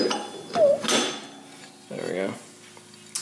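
Metal clinks and scrapes of a steel electric clutch pulley being slid onto a motor shaft and turned by hand to seat on its key, with a sharp clink about half a second in.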